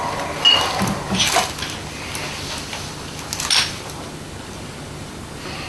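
A few light clinks and knocks of small hard objects being handled, the loudest just under a second in with a brief ringing note, then a small cluster and one more clink a few seconds later, over a low steady hum.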